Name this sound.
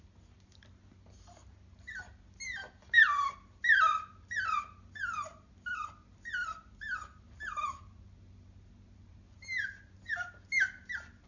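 dog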